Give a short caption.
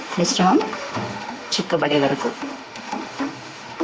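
A metal spoon stirring thick custard in a steel saucepan, scraping and clicking against the pan, with a voice talking at intervals.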